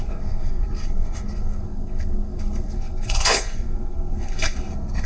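Tape being pulled off the roll and wrapped tight around foam on a sword core: light crackling and rubbing, with one louder, longer pull of tape a little after two and a half seconds in.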